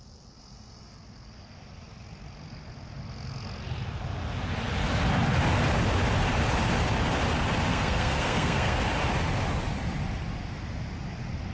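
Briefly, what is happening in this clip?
A passenger train passing.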